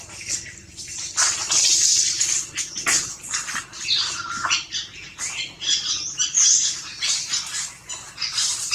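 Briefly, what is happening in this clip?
Dry leaf litter crackling and rustling in short irregular bursts as long-tailed macaques shift on it.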